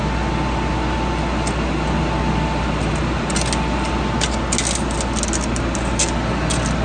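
Metal tape measure rattling and clicking in the hand: light metallic clicks come in a loose cluster from about three and a half to seven seconds in, the sharpest near five seconds. A steady low hum with a faint whine runs underneath.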